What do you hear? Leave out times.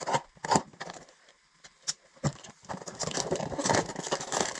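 A cardboard hockey-card blaster box being handled and torn open by hand.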